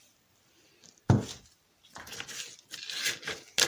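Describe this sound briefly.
Soap batter being mixed in a plastic pitcher.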